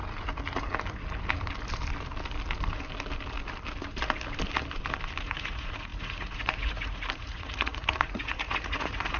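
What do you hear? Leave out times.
Footsteps crunching on a gravel path, a continuous run of crunches, over a steady low rumble.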